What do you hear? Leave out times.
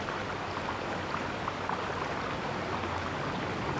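Steady outdoor background hiss sprinkled with many faint ticks.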